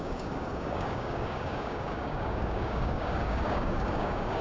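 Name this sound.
wind noise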